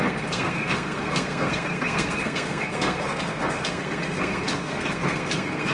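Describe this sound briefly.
A Victorian Enoch Rushton silk warping mill running as silk warp is wound and beamed off, giving a steady mechanical rattle of dense, rapid clicks.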